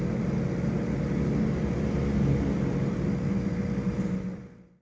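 Steady low rumble with a faint constant hum, fading in at the start and fading out near the end.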